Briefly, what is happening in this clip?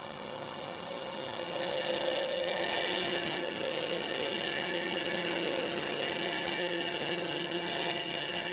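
Class 390 Pendolino electric train passing at speed.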